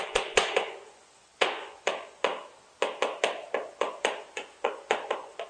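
Chalk tapping and clicking against a chalkboard as words are written: a quick, irregular run of sharp taps, pausing briefly about half a second in, then going on until near the end.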